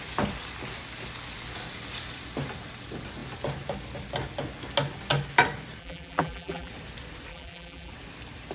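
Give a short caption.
Crumbled tofu with onion and tomato sizzling in a nonstick frying pan, stirred with a wooden spatula that scrapes and taps against the pan now and then.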